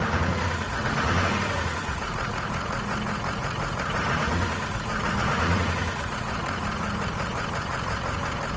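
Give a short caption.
Ford 6.0L Powerstroke turbo-diesel V8 idling steadily under the open hood.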